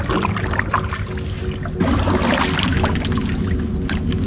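Kayak paddle strokes in shallow water, with water splashing and dripping off the blade. The strokes grow louder about two seconds in.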